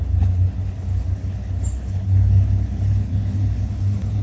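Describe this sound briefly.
A steady low rumble with a fluttering level.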